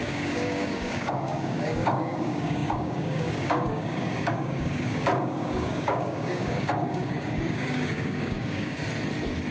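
Evenly spaced hammer blows on steel, a little under a second apart, each with a short ring, over a constant machinery drone with steady low tones.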